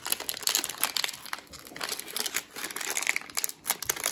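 Foil wrapper of a football trading-card pack crinkling and crackling in quick, irregular crackles as fingers pick at and peel apart its sealed top.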